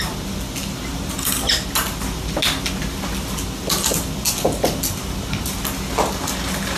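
Dry-erase marker squeaking on a whiteboard in short, irregular strokes as a diagram is drawn, the sharpest squeak about two and a half seconds in, over a steady low room hum.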